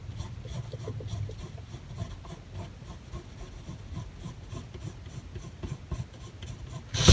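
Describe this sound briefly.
Pencil scratching on paper in quick, short repeated strokes as crossing hatch lines are drawn close together.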